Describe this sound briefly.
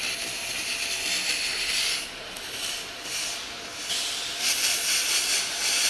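Pulsed 200 W laser cleaner stripping paint from a car panel: a rough, high-pitched hiss as the scanning beam ablates the paint.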